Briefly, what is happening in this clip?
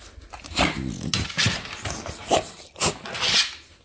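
A dog making short, irregular noises, mixed with sharp clicks and knocks.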